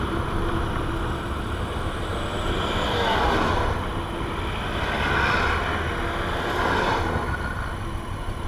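Muffled riding noise from a Honda Africa Twin motorcycle on a rough, broken road, rising in a swell of noise about three and a half seconds in as it passes close by a truck, with two smaller swells later.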